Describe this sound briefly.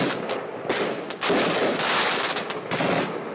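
Celtic Fireworks Fantastic dump cake firing a loud, dense barrage of rapid bangs that barely pauses.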